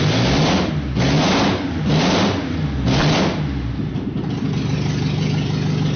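Trike's engine revved in quick throttle blips, about five surges a little under a second apart, then settling to a steady idle for the last couple of seconds.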